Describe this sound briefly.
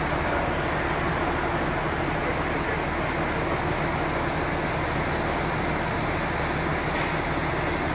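Fire engine's diesel engine running steadily, a low even hum under a constant rushing noise.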